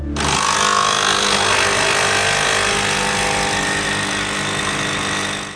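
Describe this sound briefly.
Nespresso capsule coffee machine brewing an espresso into a glass cup, its pump buzzing steadily with a hiss of liquid.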